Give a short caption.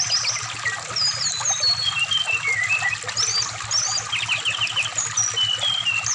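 Brown-chested jungle flycatcher (SRDC) singing: many short high chirps and quick trills, over the steady rush of a flowing stream.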